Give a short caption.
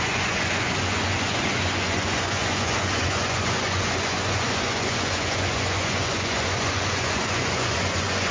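Mountain stream running over boulders in small cascades: a steady, unbroken rush of water.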